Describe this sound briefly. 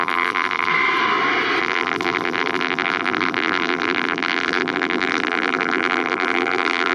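Ilyushin Il-76TD four-engined freighter landing, its Soloviev D-30KP turbofans whining over a steady rush of engine noise. The whine climbs briefly, holds.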